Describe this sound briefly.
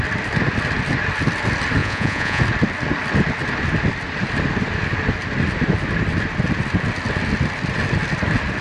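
Wind rushing and buffeting over a bike-mounted camera microphone at racing speed, around 30 mph, with the steady whir of a fixed-gear track bike's drivetrain and tyres underneath.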